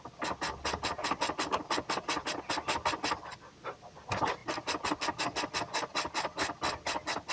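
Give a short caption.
Hand ratchet wrench clicking rapidly and evenly as a rear engine mount bolt is wound in by hand, the bolt turning freely in its thread.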